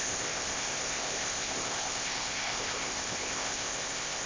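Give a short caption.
Large band sawmill running steadily: a loud, even machinery hiss with a steady high whine over it and no pauses.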